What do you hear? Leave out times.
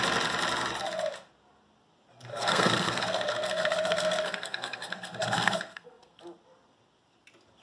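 Domestic sewing machine sewing a straight seam in three runs.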